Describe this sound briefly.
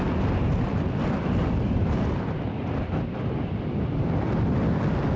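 Storm wind buffeting the microphone: a loud, gusting rumble of wind noise with no steady tone in it.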